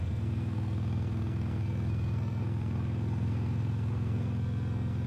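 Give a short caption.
2020 Harley-Davidson Forty-Eight's 1200 cc air-cooled V-twin running loud through Khrome Werks slip-on mufflers while riding.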